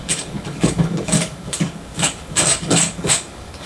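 A screwdriver turning the motor screws in a metal RC motor mount plate: a run of small, sharp metal clicks and scrapes, uneven in spacing, with a duller knock near the end.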